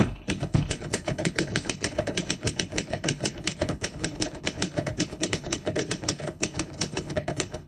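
1940 Underwood Universal manual portable typewriter being typed on: a steady, quick run of keystrokes, about seven a second, as a sentence is typed out.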